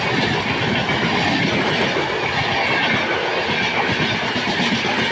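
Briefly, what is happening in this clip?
WAP-7 electric locomotive and its passenger coaches passing close at speed: steady rolling rumble with a rhythmic clatter of wheels over rail joints.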